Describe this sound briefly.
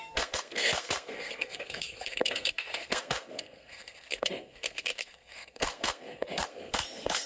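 9mm Glock pistol firing a rapid string of shots, with steel targets clanging when hit. A few shots come first.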